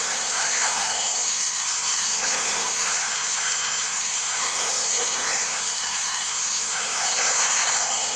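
Steady, loud hiss with a man's voice faintly beneath it.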